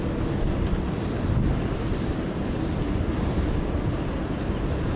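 Steady low rumble of wind and street traffic noise picked up while riding a bicycle down a city street.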